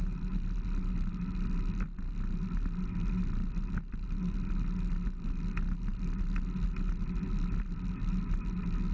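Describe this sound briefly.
Steady wind and road noise on a handlebar-mounted camera on a moving road bike: a constant low rumble with a faint steady hum, unchanging throughout.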